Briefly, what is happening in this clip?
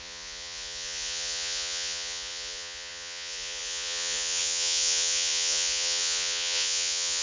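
Thin strips of beef sizzling in hot oil in a pot as they sear to take colour, turned now and then with tongs.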